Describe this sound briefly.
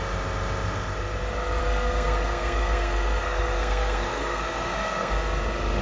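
Refrigeration plant machinery running: motor-driven circulation pumps and a Sabroe screw compressor give a steady hum with several steady whining tones over a low rumble.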